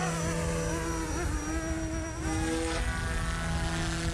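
GooSky S2 200-size RC helicopter in flight, its direct-drive brushless main motor and rotors making a faint, thin, insect-like whine. The pitch wavers and shifts as it flies.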